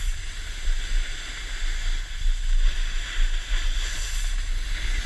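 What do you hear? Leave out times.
Wind buffeting an action camera's microphone in a low rumble, over the steady hiss of edges sliding and carving over packed snow, swelling and easing with the turns.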